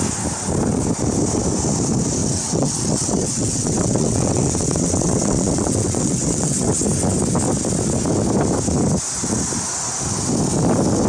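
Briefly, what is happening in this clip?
Airless paint spray gun on an extension pole hissing steadily as it sprays a soffit.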